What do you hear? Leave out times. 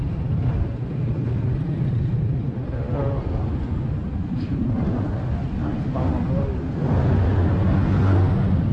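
A vehicle's engine running steadily under road and traffic noise while riding along a street, with swells from passing traffic.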